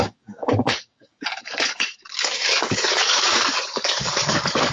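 Small plastic LEGO pieces clicking in a plastic parts organiser box as it is handled. After a few sharp separate clicks, a long continuous rattle of many pieces starts about two seconds in.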